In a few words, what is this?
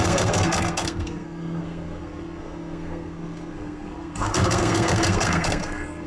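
sewing machine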